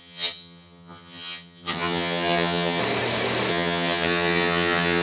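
A few light knocks as the aluminum bar is set in place, then about two seconds in a horizontal metal-cutting band saw starts and runs steadily, its blade cutting through a solid 7075 T6 aluminum bar.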